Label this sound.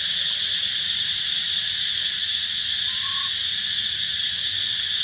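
insects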